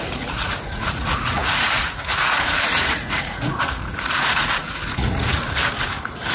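Thin plastic bag crinkling and rustling in irregular bursts as a baby monkey paws and pulls at it, loudest about two and a half seconds in.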